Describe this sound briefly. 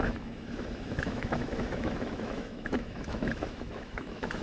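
Mountain bike descending a rough dirt trail: a steady rush of tyres and wind on the microphone, with frequent rattles and knocks as the bike goes over bumps.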